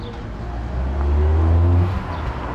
Berlin: Vermessungspunkt Friedelstraße / Maybachufer - Klangvermessung Kreuzkölln ::: 28.04.2011 ::: 09:32